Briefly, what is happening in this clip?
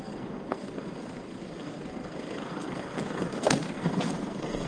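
Toyota pickup truck driving along a dirt track, its engine running and tyres on the dirt, getting a little louder as it comes near.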